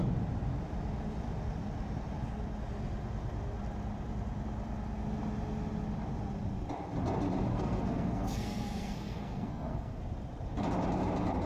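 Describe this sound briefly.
Heavy diesel engine running steadily with a low rumble, with three louder surges of noise.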